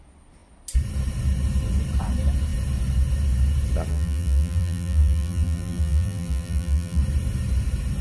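Blade-hardening forge switched on to full blast about half a second in: a loud, steady rush of air and fire with a deep rumble, which cuts off suddenly about seven and a half seconds later. A knife blade is being heated in it before the quench.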